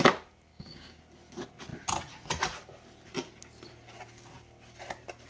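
A corrugated cardboard box being opened by hand: a sharp snap of cardboard about half a second in as the tuck flap comes free, then scattered rustles and scrapes as the flaps are folded back and a foam packing sheet is lifted out.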